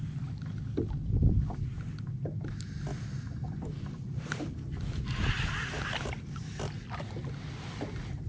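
Wind rumbling on the microphone and water lapping against the jet ski's hull, with light irregular clicks from a fishing reel being wound in while a fish is on the line.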